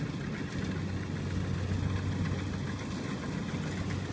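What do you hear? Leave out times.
Two-wheel walking tractor's single-cylinder diesel engine running steadily, its hum swelling and easing as the machine works to pull free of the mud.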